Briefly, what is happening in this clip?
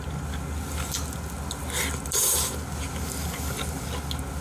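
People eating smoked duck barbecue with chopsticks: quiet chewing, with scattered sharp clicks of chopsticks against bowls and the tray, and two short soft noises.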